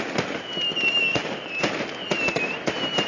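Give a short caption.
Fireworks going off without pause: dense pops, bangs and crackling of launches and bursts.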